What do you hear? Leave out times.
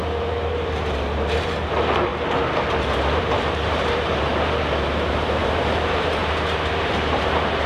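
Volvo EC460BLC crawler excavator's diesel engine working steadily under load, with a whine that comes and goes as the machine swings and digs. The bucket scrapes and clatters through crushed rock now and then.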